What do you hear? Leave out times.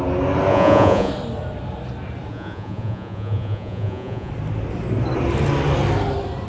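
Car engines running at low revs in a slow procession.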